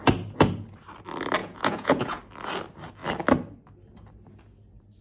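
Close-up handling noise of slime and balloons in slime-making: a quick run of sharp clicks and crackly, scratchy scraping that stops about three seconds in, leaving only faint sound.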